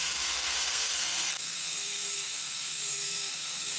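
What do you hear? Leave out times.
Steady abrasive scraping of metal being worked.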